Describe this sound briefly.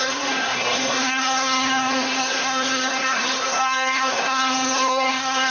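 Ox cart's wooden axle singing as the cart rolls (the carro de boi's 'canto'): a steady, droning whine with many overtones, with thinner squeals over it that rise and fall in pitch.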